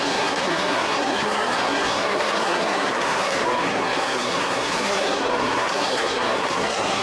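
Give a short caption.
CSX freight train's cars rolling past at speed, a loud, continuous steady rumble and clatter of wheels on the rails.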